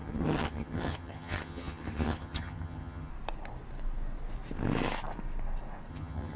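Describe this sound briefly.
Close-up crunchy bites and chewing of packed snow taken from a spoon, in a series of irregular crunches.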